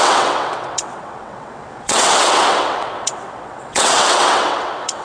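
Three single pistol shots from a Glock 26 subcompact 9mm, fired about two seconds apart in slow aimed fire; each crack fades out over about two seconds, with a faint sharp tick about a second after each shot.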